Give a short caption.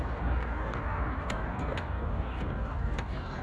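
A plastic squeegee worked over wet window tint film on a car's side window.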